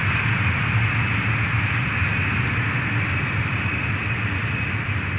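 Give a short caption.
Jet engines of a taxiing three-engined Tupolev Tu-154 airliner.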